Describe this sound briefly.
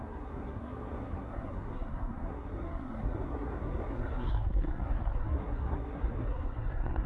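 Boeing 747-400's four General Electric CF6 turbofans at take-off power.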